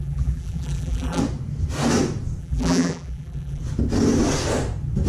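Steel trowel scraping over thinset mortar in a series of rasping strokes, roughly one a second, working the mortar under and around the Kerdi waterproofing band.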